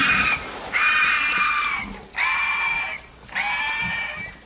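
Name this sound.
squeal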